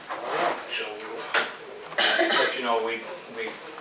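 Speech: people talking in a small meeting room, with a sharp click about one and a half seconds in.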